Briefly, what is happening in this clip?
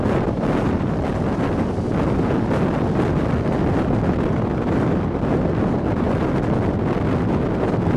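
Steady rush of wind and track noise at the window of a moving passenger train, with the wind buffeting the microphone.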